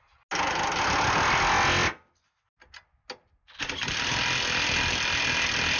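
Cordless impact wrench hammering as it runs down the lower mount bolt of a new rear shock absorber: one run of about a second and a half, a few short trigger blips, then a long continuous run from about four seconds in.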